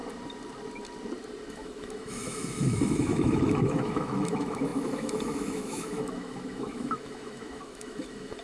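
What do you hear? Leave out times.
A scuba diver breathing through a regulator underwater: the hiss of each inhalation through the regulator alternates with the bubbling rumble of exhaled air.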